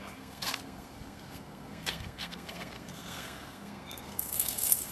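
Small handling sounds of bowls and spices on a table: scattered light taps and scrapes, then a short gritty rustle near the end as a bowl of salt is tipped and handled over the mixing bowl.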